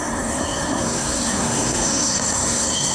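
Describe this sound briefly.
Forest ambience: a steady high-pitched insect drone with a few faint chirps and light clicks.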